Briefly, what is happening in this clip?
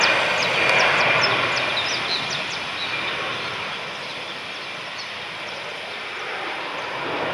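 Jet engines of an Airbus A320-family airliner at high power as it runs down the runway.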